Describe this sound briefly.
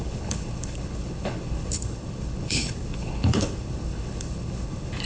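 Scattered small clicks and taps of hands handling drone frame parts and a roll of double-sided tape on a silicone work mat.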